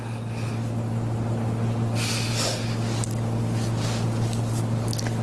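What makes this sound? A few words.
sniffing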